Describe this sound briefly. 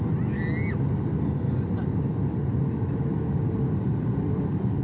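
Jet airliner cabin noise heard from inside the passenger cabin: a deep, steady rush of engine and airflow noise during the descent towards landing.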